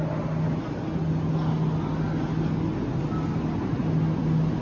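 Railway platform ambience: a steady rush of noise with a low hum that comes and goes, beside a standing passenger train.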